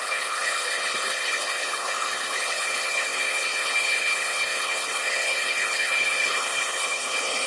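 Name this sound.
leaf blower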